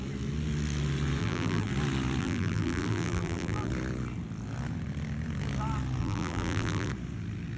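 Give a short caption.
Motocross dirt bikes racing, engines revving hard and easing off over and over so the pitch keeps rising and falling.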